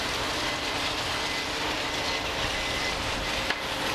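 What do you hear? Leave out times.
Steady, loud running of heavy machinery in a precast concrete yard while wet concrete is spread in steel wall molds, with a faint on-and-off high whine over it.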